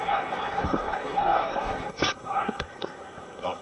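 Stadium crowd murmur, then a single sharp crack of a cricket bat striking the ball about three-quarters of the way through.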